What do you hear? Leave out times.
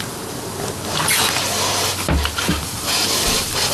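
Soft chewing and mouth sounds of people eating sub sandwiches.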